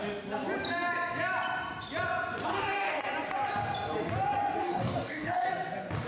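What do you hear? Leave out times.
Live basketball game in a gym: the ball bouncing on the hardwood floor, sneakers squeaking and players' short, indistinct calls, echoing in the large hall.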